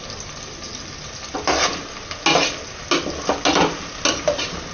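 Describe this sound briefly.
Onions, shallots and curry leaves sizzling in hot oil.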